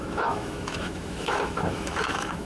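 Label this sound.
cordless drill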